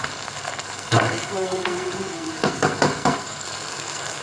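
Wooden spatula stirring rice in a speckled stone-coated cooking pot, with a scrape about a second in, then four quick knocks of the spatula on the pot, over a steady low sizzle from the simmering rice.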